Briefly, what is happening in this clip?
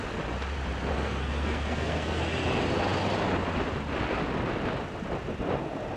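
Road traffic heard from a moving bicycle: a steady rush of wind and road noise.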